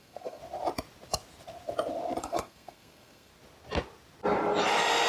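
Plastic pipe fittings rubbing and clicking as they are pushed into place, a sharp click about three and a half seconds in, then a cordless drill starting and running steadily, driving a screw into the 3D-printed pipe adapter.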